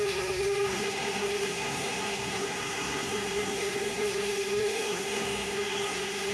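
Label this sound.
vacuum cleaner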